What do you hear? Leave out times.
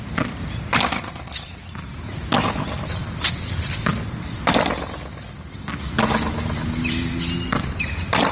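Padel ball struck by a racket and bouncing on the concrete court and walls.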